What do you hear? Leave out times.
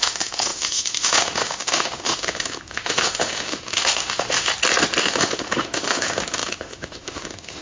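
A trading-card mega box being opened.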